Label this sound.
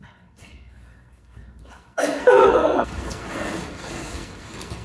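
packaging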